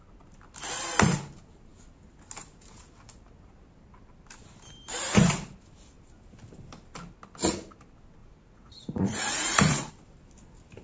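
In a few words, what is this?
power drill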